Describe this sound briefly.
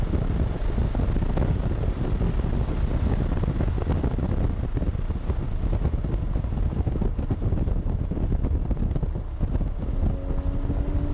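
Porsche 991 GT3's flat-six engine at full throttle heard from inside the cabin, the pitch climbing and stepping down with each upshift.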